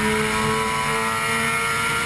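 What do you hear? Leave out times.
Race car engine heard from inside the cockpit, held at high revs, its pitch climbing in each gear and dropping sharply at the gear changes.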